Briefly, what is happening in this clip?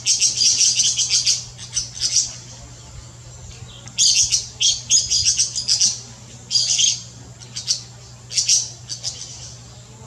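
Golden-winged parakeets chattering.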